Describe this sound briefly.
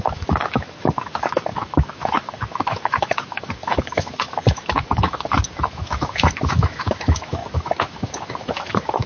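Horse hooves clip-clopping along the trail.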